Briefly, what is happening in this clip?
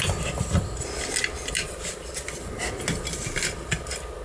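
Scattered light metal clicks and clinks as a loose metal handle is handled and fitted to a steel garage-lock body.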